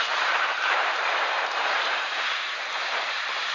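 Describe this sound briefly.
Boeing 787-9 Dreamliner's jet engines rushing steadily as the airliner rolls out on the runway just after landing.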